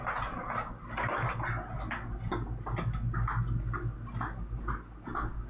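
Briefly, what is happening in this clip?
Footsteps walking away from the microphone.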